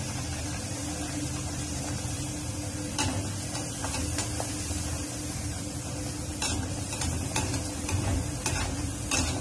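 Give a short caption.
Poori deep-frying in hot oil in a steel kadhai, a steady sizzle, with scattered sharp clicks and taps of a metal skimmer against the pan as the poori is pressed and turned.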